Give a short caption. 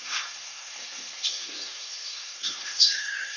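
Baby long-tailed macaque crying to its mother, begging to nurse.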